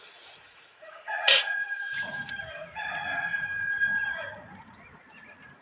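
A rooster crowing once: a long call of about three and a half seconds, starting about half a second in. A sharp click comes near its start.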